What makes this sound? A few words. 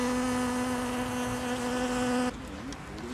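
bee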